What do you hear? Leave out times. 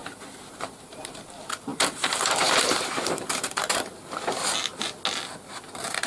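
Scissors snipping through a sheet of wax paper, the paper crinkling as it is handled.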